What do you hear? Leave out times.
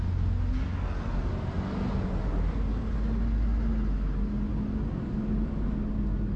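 City street traffic: a motor vehicle's engine running close by with a steady low hum over the rumble of traffic.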